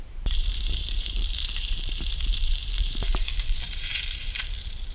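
Frog legs sizzling as they fry in oil in a pan, with a few small crackles. The sizzle starts suddenly about half a second in.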